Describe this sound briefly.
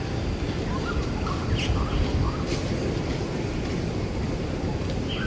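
Small birds chirping in short, scattered high chirps, a few falling in pitch, over a steady low outdoor background noise.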